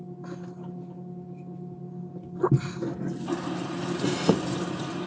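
A steady low electrical hum, a couple of sharp clicks about two and a half seconds in, then a steady hiss like running water that starts almost three and a half seconds in and keeps going.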